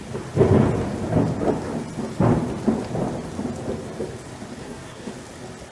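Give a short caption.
Thunderstorm.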